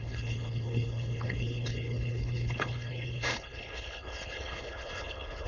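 A steady low hum that cuts off suddenly a little past halfway, with a few sharp clicks or knocks, the loudest about two and a half seconds in, over a continuous high hiss.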